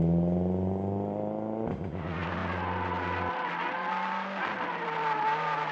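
Ford Focus WRC rally car's turbocharged four-cylinder engine accelerating away, its note rising steadily in pitch. About one and a half seconds in, the sound cuts to the car's own engine heard up close at speed, with wind and road rush and the pitch rising and falling through the corners.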